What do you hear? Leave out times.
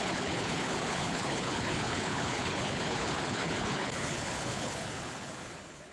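Niagara's Horseshoe Falls.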